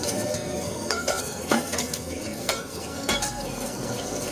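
Chopped onion, garlic and chilli sizzling steadily in hot oil in a pressure-cooker pot, with a few sharp clicks scattered through.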